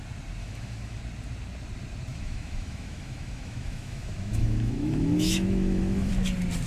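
Ford Focus ST's turbocharged four-cylinder engine heard from inside the cabin, a low rumble while driving. About four seconds in it revs up hard under acceleration and holds high revs, with a brief hiss about a second after the revs begin to rise.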